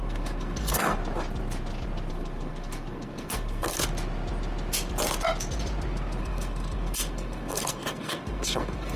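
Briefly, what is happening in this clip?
Irregular sharp clicks and taps of a desoldering tool working on an amplifier circuit board.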